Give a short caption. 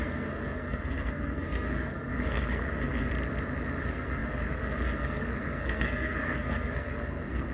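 Steady road noise and engine rumble inside a moving car, picked up by a dashcam.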